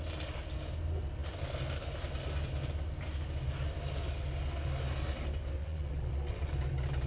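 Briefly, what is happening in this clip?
A four-wheeler's engine idling with a steady low rumble.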